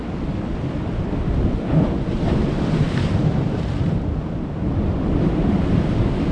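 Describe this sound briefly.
Sea surf washing and breaking against a rocky shore, with wind noise on the microphone. A few louder wave breaks stand out, spread through the stretch.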